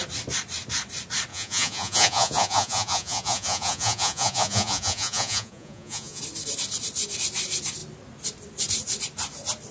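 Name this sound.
eraser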